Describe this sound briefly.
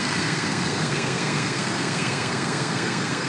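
Dense motor-scooter and motorbike traffic, with some cars, streaming through a busy intersection.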